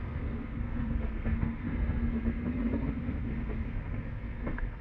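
Passenger train running along the track, heard from an open door of the moving coach: a steady rumble of wheels on rails with a steady low hum and faint scattered clicks.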